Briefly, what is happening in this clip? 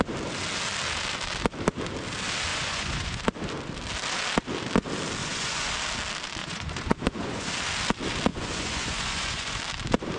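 Aerial fireworks going off.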